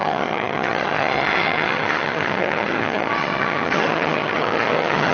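Crowd of spectators shouting and cheering, many overlapping voices at a steady level in a large indoor fieldhouse.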